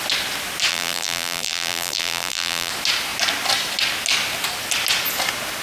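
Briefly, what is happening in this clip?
Rollerski pole tips striking asphalt as skaters pole uphill.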